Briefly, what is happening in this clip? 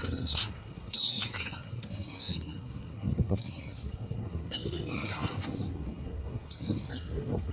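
A flock of gulls calling, many short falling cries one after another, over a steady low rumble.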